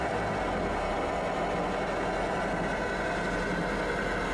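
Tracked excavator's diesel engine running steadily, heard from inside the cab, with its low hum shifting right at the start.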